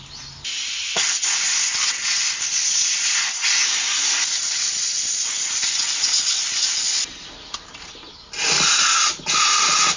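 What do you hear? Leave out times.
Ultrasonic cleaner running, a steady low hum with fine crackling from the bath.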